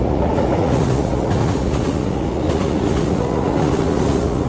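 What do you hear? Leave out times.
Train crossing a steel truss railway bridge overhead: wheels running over the rails and bridge deck in a steady, loud rumble.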